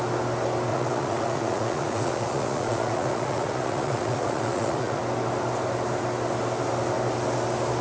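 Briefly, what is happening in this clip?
A steady low machine hum with hiss, unchanging throughout.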